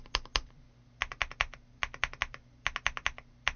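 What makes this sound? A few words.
mechanical keyboard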